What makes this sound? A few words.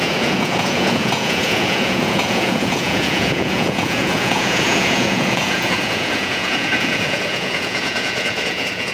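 train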